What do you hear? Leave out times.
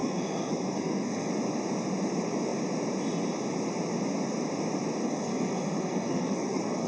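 Steady hiss of background noise from the live-stream audio.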